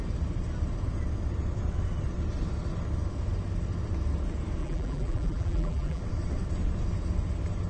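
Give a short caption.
Sleeper bus driving, heard from inside the passenger cabin: a steady low rumble of engine and road noise with a faint hum, no sudden events.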